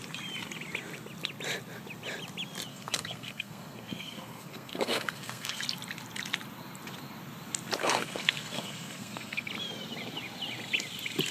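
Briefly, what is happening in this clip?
Runner ducklings peeping, many short high chirps throughout, with a few sharp splashes as they swim and peck at floating cabbage.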